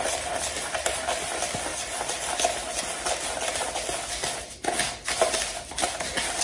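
Spoon stirring a dry salt-and-sugar cure mix in a small plastic container, the coarse salt grains scraping against the plastic in a continuous gritty rasp. It pauses briefly about four and a half seconds in, then resumes as a few shorter strokes.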